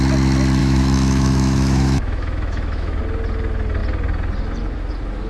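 Diesel tractor engine running at a steady speed. A little over one and a half seconds in, the sound changes abruptly to a quieter, rougher low rumble with a fast pulsing beat.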